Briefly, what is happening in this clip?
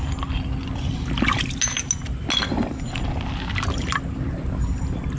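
Gloved hand swishing and stirring through gravel in shallow running water: splashing and sloshing, with scattered sharp clicks of pebbles knocking together.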